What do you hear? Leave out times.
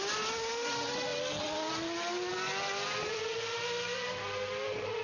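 Historic Formula 1 car's engine revving hard as it accelerates along the straight.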